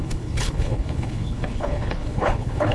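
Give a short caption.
Wooden sawhorse roping dummy being lifted and tipped: scattered knocks and short creaks of the wood, over a steady low rumble of wind on the microphone.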